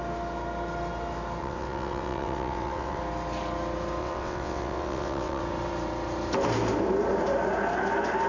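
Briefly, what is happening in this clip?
Ohmiya OC-16A centerless grinder running with a steady machine hum while its hydraulic pressure builds.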